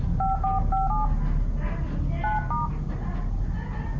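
Smartphone dialer keypad tones from an LG V20, one short dual-pitch beep per key press as a service code is typed in. It goes as a quick run of four beeps, a pause of about a second, then another short run.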